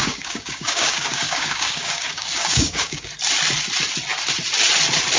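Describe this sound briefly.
Aluminium foil crinkling and crumpling as hands fold and press it tightly around a joint of lamb to seal it for roasting. Irregular crackling.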